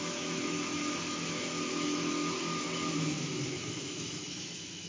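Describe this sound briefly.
Toilet paper rewinding line running: a steady machine hum with a high whine and hiss.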